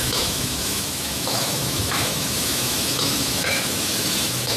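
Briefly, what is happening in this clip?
Vegetables sizzling as they stir-fry in a stainless-steel wok, with a steady hiss of frying. A spatula stirs them throughout, knocking and scraping against the wok in frequent irregular sharp clicks that are the loudest sounds.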